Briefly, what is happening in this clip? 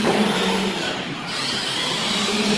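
Radio-controlled monster trucks racing on a concrete floor, their motors whining and rising and falling in pitch, with a few sharp knocks as a truck hits and lands off a jump ramp.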